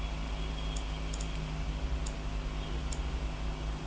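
About six light, sharp clicks at irregular intervals, two of them in quick succession about one and a half seconds in, over a faint steady hum.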